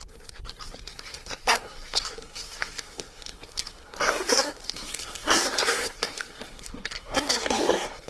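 Close-miked eating of a fish head: wet chewing and lip smacking with many sharp clicks, broken by several short sucking slurps.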